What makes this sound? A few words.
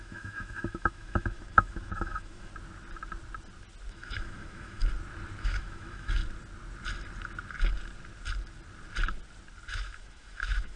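footsteps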